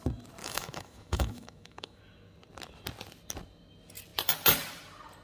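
Handling noises close to the microphone: a string of short knocks and brief rustles as things are moved about on a glass tabletop and a wooden chair is gripped, the loudest rustle and knock cluster about four seconds in.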